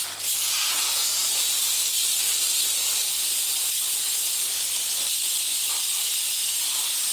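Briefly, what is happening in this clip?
Handheld soda-blasting gun spraying compressed air and baking-soda media onto a carburettor body: a loud, steady hiss.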